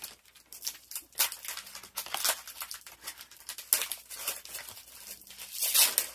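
Foil trading-card booster pack crinkling and tearing as it is opened, then the cards inside slid out and handled: a run of short rustles and crackles, the loudest about five and a half seconds in.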